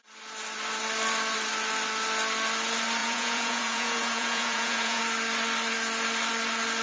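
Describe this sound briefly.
Electric mixer grinder motor running at full speed, a steady whining hum over a rushing noise. It is switched on and off in a repeating pattern.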